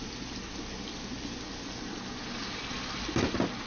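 Red wine poured into a hot pan of sautéed red peppers and onions, sizzling and simmering faintly and steadily. A brief knock near the end.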